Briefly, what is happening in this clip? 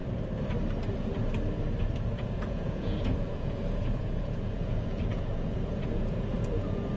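Diesel engine of a JCB telehandler running steadily, heard from inside its cab.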